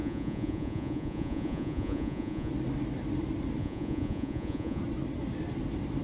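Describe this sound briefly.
Steady cabin roar of a Boeing 757-200 in flight, heard from inside the cabin at a window seat: a deep, even rush of engine and airflow noise with no change.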